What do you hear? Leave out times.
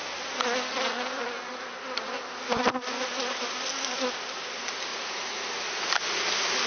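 Honeybee swarm buzzing: a dense hum of many bees, with single bees flying close past, their buzz rising and falling in pitch. A few short knocks.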